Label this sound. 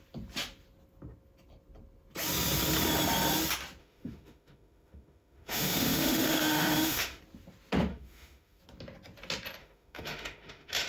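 cordless drill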